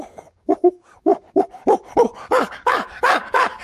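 A man's wordless vocalizing: a quick run of pitched, hoot-like syllables, about three or four a second, each sliding down in pitch and growing louder after the first second, performed as a tune in answer to a question.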